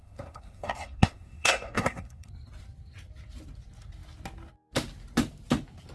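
Scattered knocks and clinks of a cooking pot and lid over a wood fire. After a brief break, five quick sharp slaps follow as a stick beats down on a woven mat.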